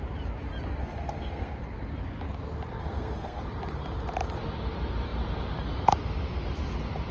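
Steady low outdoor rumble, with a few faint high ticks scattered through it and one sharper click about five and a half seconds in.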